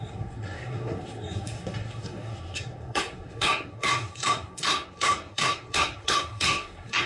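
Blacksmith's hand hammer striking hot steel on an anvil: a steady run of about a dozen blows, two to three a second, starting about three seconds in. Each blow has a bright ring from the anvil.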